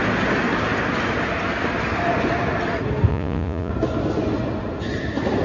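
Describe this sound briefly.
Tennis rally on an indoor hard court.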